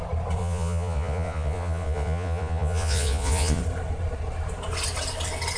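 Dometic 310 RV toilet being flushed with its foot pedal pressed all the way down, water rushing into and through the bowl, over a steady low machine hum.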